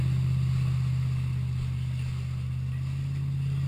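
Wake boat's inboard engine running steadily under tow, a low even drone, over the hiss of the churning wake.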